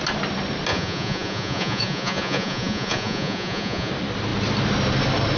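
A handful of irregular light metallic clicks as a spanner is worked on a small brass fitting on a rusty steel dashboard, over a steady low hum.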